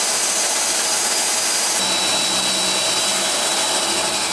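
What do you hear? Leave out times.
Cordless drill running steadily at speed while driving the chuck of an Atlas 12-inch lathe, turning the spindle and gear train by hand power as a first test of the rebuilt machine.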